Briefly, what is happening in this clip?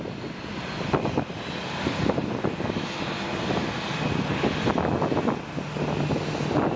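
Boeing 737-800's CFM56 turbofan engines running at taxi power, a steady jet whine over a low hum.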